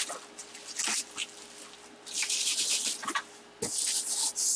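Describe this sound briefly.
Cardboard boxes being handled and packed: scattered knocks and taps, with several short bursts of hissy rustling.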